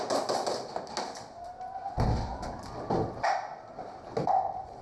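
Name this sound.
airsoft gun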